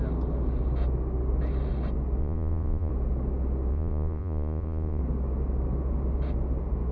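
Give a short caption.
Car cabin noise while driving: a steady low rumble of engine and tyres on the road surface, picked up by a dashboard camera inside the car.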